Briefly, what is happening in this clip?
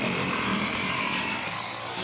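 Motorcycle engines running amid the voices of a crowd of men.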